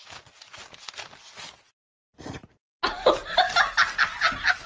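Paper banknotes flicked one by one as they are counted, a crisp riffle about three times a second. After a short pause a person laughs in quick, louder bursts.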